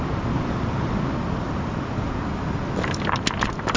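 Steady wind rumble on the microphone, then, about three seconds in, a quick run of sharp clacks as a large flounder is laid down on the beach cobbles and the stones shift underfoot.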